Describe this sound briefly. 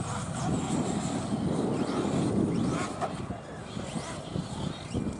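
Several remote-control off-road cars racing on dirt, their motors whining up and down in pitch as they speed up and slow down, with tyres scrabbling on the loose surface.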